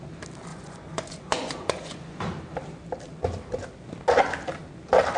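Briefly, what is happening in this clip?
Steel trowel scraping and spreading plaster across a wall in irregular, repeated strokes, some short and some drawn out, as the plaster is worked on randomly.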